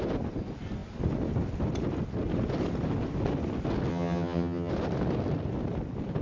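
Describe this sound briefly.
Wind buffeting the microphone: a loud, steady low rumble that swells and eases in gusts.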